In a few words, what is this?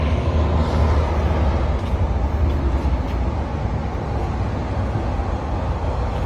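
road traffic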